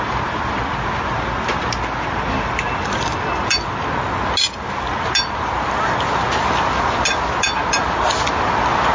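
Steady street traffic noise, with a few sharp clicks and clinks of forks on dishes as the food is eaten.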